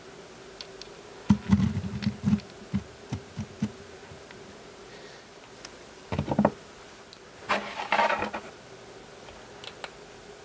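Hollow plastic knocks and bumps as a 3D-printed ABS lampshade is handled and set down over the LED-strip core onto its base, followed by a short rustling clatter of the cable and a few small clicks from the inline LED controller. A faint steady hum sits underneath.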